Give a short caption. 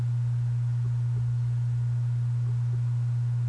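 Loud, steady electrical hum: one unchanging low tone with a fainter thin whine higher up, the kind of hum that comes from a faulty audio connection or interference in the recording chain.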